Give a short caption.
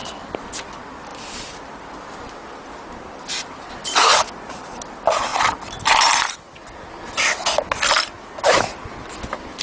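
Hands handling an antique cast-iron hand-crank sewing machine on its wooden base: irregular clicks, knocks and short scraping rubs, with no steady cranking rhythm.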